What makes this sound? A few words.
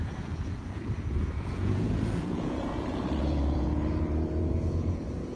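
rally car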